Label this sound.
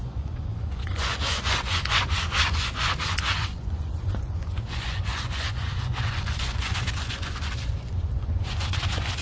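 scrub brush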